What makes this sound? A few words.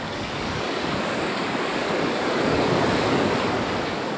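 ocean waves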